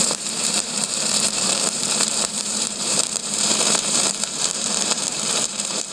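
Steady crackling hiss with a low hum underneath, fading out near the end.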